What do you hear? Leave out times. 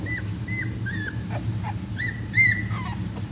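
Two-week-old boxer puppies whimpering in a string of short, high-pitched squeaks and cries, each bending down in pitch, over a steady low hum.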